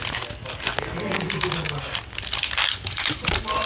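Pokémon trading cards being handled and flipped through, with crinkling from foil booster-pack wrappers: scattered light crackles and clicks, and a sharper knock about three and a half seconds in.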